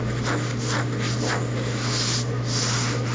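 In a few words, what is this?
foam dauber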